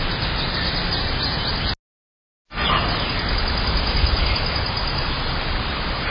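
Steady outdoor background hiss picked up by a security camera's microphone, with faint bird chirps. It drops to dead silence for under a second about one and a half seconds in, where one recorded clip ends and the next begins.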